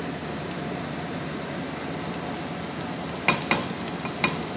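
Onion-tomato masala sizzling steadily in a pot on a gas burner as dry spices are tipped in from a plate. A few sharp clicks about three and a half to four and a half seconds in, as a wooden spoon scrapes the spices off the china plate.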